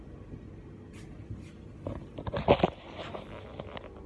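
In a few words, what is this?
phone handling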